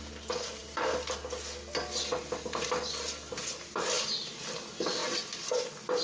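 Wooden spatula stirring and scraping a nonstick pan, with sharp taps against the pan about a second apart. Under it is a light sizzle of cashews, peanuts and whole spices frying in mustard oil.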